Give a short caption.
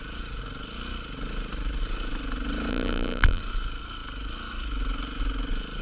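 KTM 450 EXC's single-cylinder four-stroke engine running as the bike is ridden.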